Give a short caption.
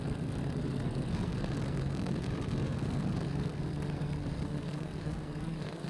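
Quadcopter motors and propellers whining, heard from the onboard camera.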